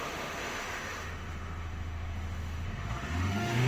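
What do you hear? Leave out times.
Peugeot/Citroën 2.0 HDI RHS four-cylinder turbodiesel running, revved repeatedly in quick blips of two or three that rise and fall back. In between it settles to a steady diesel idle.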